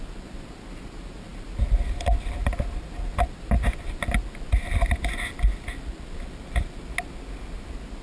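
Wind buffeting the microphone, with scattered small clicks and knocks, most of them between about one and a half and six and a half seconds in.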